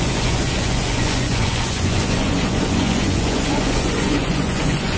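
High-pressure washer jet spraying water onto a motorcycle: a loud, steady hiss over a low, steady hum.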